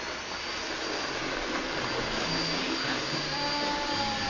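A confetti blower starts up and runs: its motor whine rises briefly to speed and then holds steady over a loud, even rush of air.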